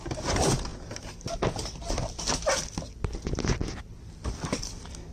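Items being rummaged through in a cardboard box: rustling fabric and bags, with irregular knocks and clatters as objects are shifted.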